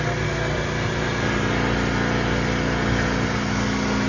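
Steady low mechanical hum with several fixed tones that hold pitch throughout, as of an engine or machinery running.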